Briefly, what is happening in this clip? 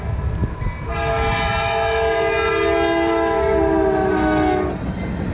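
New CM44AH locomotive 7209 sounding its horn in three blasts.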